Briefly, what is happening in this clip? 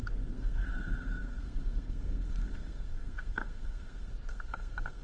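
Scattered light clicks and small splashes from a striped bass on an umbrella rig being handled at the side of a kayak, over a steady low rumble.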